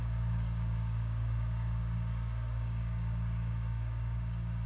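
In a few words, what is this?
tractor engine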